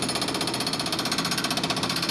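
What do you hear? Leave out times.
Hydraulic breaker on a Bobcat MT52 mini track loader hammering and breaking up concrete, over the loader's running engine.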